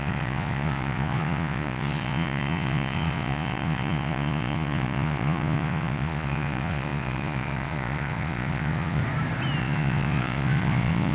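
Steady low outdoor background rumble, like distant road traffic, with a few faint short high chirps scattered through it.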